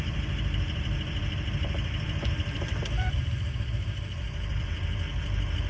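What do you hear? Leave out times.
Pickup truck's engine running as the truck drives slowly under the load of a car in tow, heard from inside the cab as a steady low rumble.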